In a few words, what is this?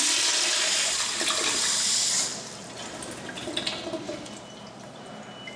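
toilet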